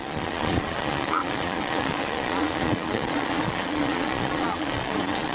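Steady engine hum and road noise inside a moving vehicle's cab, with faint fragments of a voice now and then.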